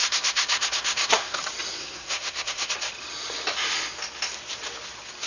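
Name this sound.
cloth rubbing leather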